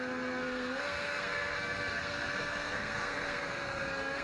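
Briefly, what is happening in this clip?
Brushless electric motor and propeller of a Dynam Hawk Sky RC plane starting up from silence and running with a steady whine over a rush of air.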